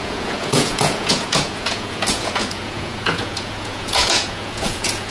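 Carrion crow's claws clicking and tapping on a hard ledge as it shifts about restlessly, a dozen or so irregular sharp taps, the loudest a pair about three and a half seconds in, over a faint steady hiss.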